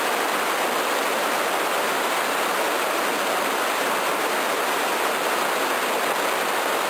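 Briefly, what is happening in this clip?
Waterfall in three strands plunging into a pool: a loud, steady rush of falling water.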